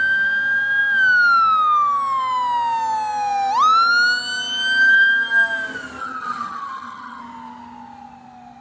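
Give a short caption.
Fire engine's Federal Q2B mechanical siren wailing.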